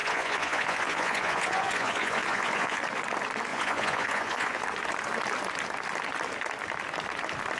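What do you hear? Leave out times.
A crowd applauding, many hands clapping in a dense, steady patter.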